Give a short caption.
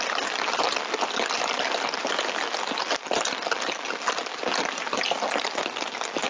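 Steady rain: a dense patter of drops.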